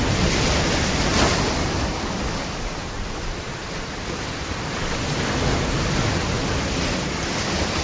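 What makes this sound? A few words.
ocean waves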